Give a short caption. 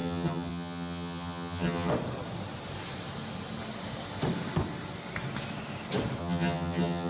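Automated sheet-metal bending line for chest-freezer side panels running.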